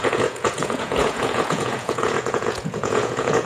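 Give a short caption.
Gas-fired popcorn machine with a 12-volt stirring motor running: a steady hum with dense crackling throughout. Plastic popcorn packaging is rustled and handled close by.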